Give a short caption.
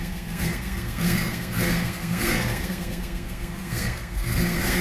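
The 1932 Ford hot rod's engine, started cold after sitting, runs unevenly just after catching, with repeated surges as the throttle is pumped.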